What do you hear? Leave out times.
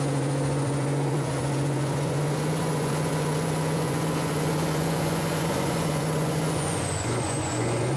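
A 6x6 off-road trial truck's diesel engine held at high revs under heavy load as the truck crawls through deep mud ruts, with a high whistle that rises and falls with the throttle.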